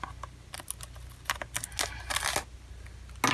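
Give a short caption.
Plastic shrink wrap being cut off a Blu-ray case with a knife. Scattered clicks and taps come first.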